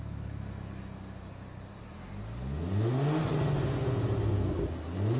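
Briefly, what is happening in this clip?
Ford Focus ST's 2.5-litre turbocharged five-cylinder engine sounding through a Cobra Sport stainless steel cat-back exhaust with resonated centre section.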